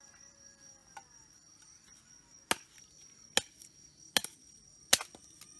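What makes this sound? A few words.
wood chopping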